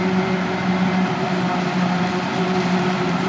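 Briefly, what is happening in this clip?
Krone BiG X 530 forage harvester chopping maize under load with a tractor running alongside: a steady, loud mechanical drone with a dense rushing hiss.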